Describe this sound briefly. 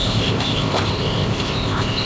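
Traxxas TRX-6 six-wheel RC crawler's stock electric motor and drivetrain whining, the pitch wavering as the throttle is worked on a rock climb, over a steady rushing noise.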